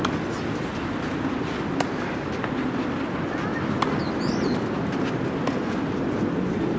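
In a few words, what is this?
tennis ball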